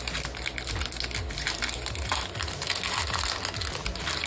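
Foil wrapper of a Pokémon trading-card booster pack crinkling as it is torn open, a dense run of irregular crackles.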